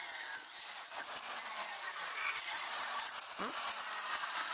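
Cordless angle grinder fitted with a carbide-tipped multi-tooth saw blade, running at full speed and cutting through a wooden board. A high whine sits over the rasp of the cut.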